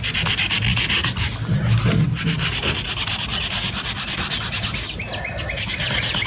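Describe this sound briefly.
Coarse 80-grit sanding disc rubbed back and forth by hand over a vinyl (PVC) patio door sill in quick short strokes, grinding down a deep cut in the plastic.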